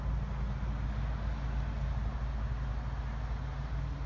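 Steady low drone of an idling vehicle engine, with a fixed low hum that neither rises nor falls.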